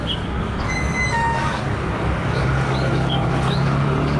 Ln., Jinhe Rd., Zhonghe Dist., New Taipei City - Bird calls
Bird calls
Sony Hi-MD MZ-RH1+Sony ECM-MS907
New Taipei City, Taiwan, 14 February 2012, ~16:00